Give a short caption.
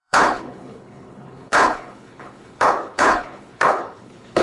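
A slow clap.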